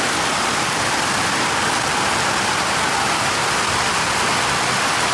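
Hail and heavy rain falling hard onto paving and ground: a loud, dense, unbroken hiss with no let-up.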